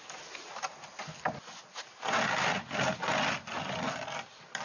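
Cloth rustling and rubbing as a red woven sash is rolled up by hand, with a sharp click about one and a half seconds in. The rustling grows louder from about two seconds in.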